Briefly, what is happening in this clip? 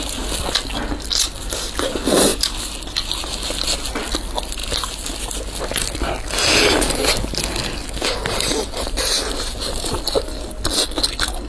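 Close-up eating sounds: bites and chewing of crisp pan-fried stuffed flatbreads, with clear plastic food gloves crinkling as the flatbreads are handled and torn open. There are many sharp little crunches and clicks, and a couple of longer rustles.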